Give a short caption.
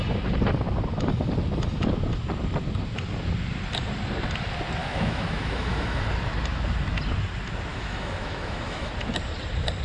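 Wind rushing over the microphone of a camera on a moving bicycle, with city traffic alongside.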